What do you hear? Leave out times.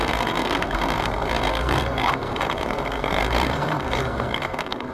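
Jeep running as it drives over a muddy, rutted trail, heard from inside the cab, with frequent knocks and rattles from the rough ground.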